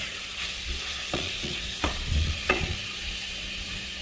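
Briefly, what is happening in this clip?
Meat and onions sizzling in oil in a stainless steel pot, stirred with a wooden spoon that knocks against the pot a few times.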